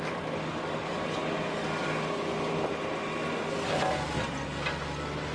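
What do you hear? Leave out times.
TYM T25 compact tractor's three-cylinder diesel running steadily while it drives a Baumalight MP348 PTO forestry mulcher that grinds through brush and leaf litter.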